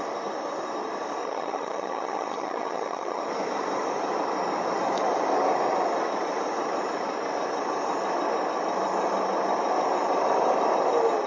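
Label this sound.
truck engine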